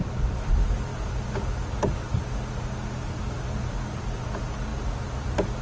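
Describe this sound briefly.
Sharp, irregularly spaced clicks of a computer mouse, about six in all, over a steady low electrical hum and hiss.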